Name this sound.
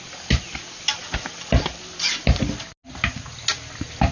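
knocking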